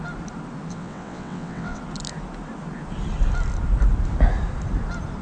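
Geese honking, short calls repeating every second or two, with a couple of light clicks.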